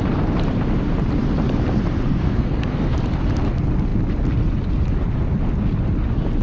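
Steady, heavy rumble of wind buffeting the microphone of a camera mounted outside a moving car on a wet road in the rain, with scattered sharp taps of raindrops striking the camera.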